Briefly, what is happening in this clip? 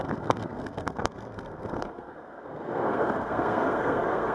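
Rushing noise of a bicycle in motion: wind on the ride-mounted camera's microphone and tyres rolling on asphalt, with scattered sharp clicks.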